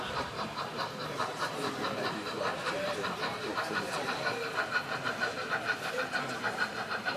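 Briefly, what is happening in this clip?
OO gauge model train running along the layout with a steady fast rattle, over the indistinct chatter of an exhibition-hall crowd.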